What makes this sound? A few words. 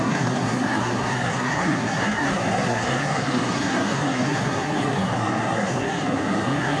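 dirt bike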